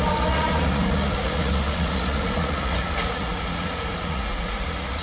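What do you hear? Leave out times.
Diesel train's engines running with a steady low drone that slowly fades.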